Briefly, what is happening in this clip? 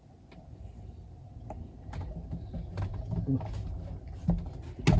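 A person moving about close to the microphone: low rumbling handling noise with scattered clicks and knocks.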